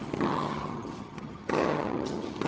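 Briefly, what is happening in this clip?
Tennis ball struck by rackets in a rally.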